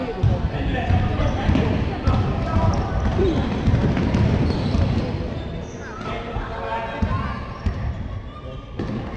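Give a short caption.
Basketball bouncing on a sports-hall floor during live play, with players' voices calling out over it.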